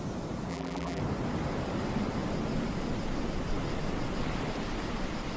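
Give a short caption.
Ocean surf breaking on a sandy beach.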